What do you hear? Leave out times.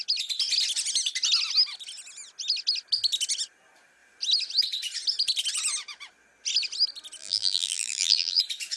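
Whistling ducks calling as a flock, a lure-call recording.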